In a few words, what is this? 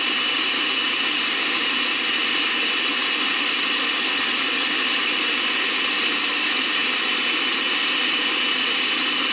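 blender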